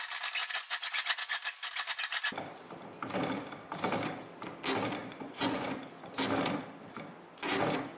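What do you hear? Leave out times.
Thin jute string rasping and rubbing as four strands are drawn taut from a tensioner and wound onto a paper-wrapped cylinder firework shell turned by hand on steel rollers.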